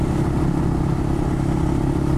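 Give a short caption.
Honda Monkey 125's single-cylinder engine, fitted with a tuning engine kit, running steadily as the bike cruises.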